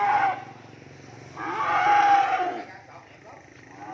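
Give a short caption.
Cattle mooing.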